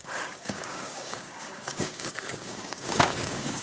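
Rummaging through a backpack: rustling and crinkling of bags packed inside it, with scattered small knocks, the sharpest about three seconds in.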